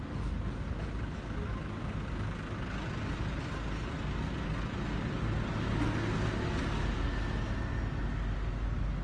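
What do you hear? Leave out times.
Street traffic.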